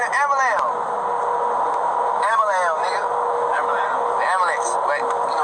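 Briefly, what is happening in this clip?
A man's voice going on almost without a break inside a car, over a steady hum.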